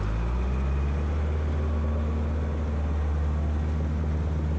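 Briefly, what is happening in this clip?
Diesel engine of a skid steer running steadily.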